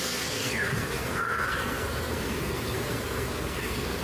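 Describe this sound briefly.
Steady rushing of water spilling over a low river weir.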